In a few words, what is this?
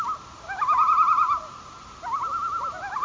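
bird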